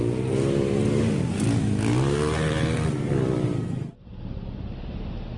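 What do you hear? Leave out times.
Dirt-bike engines revving loudly, their pitch climbing and falling again and again as the bikes accelerate and shift.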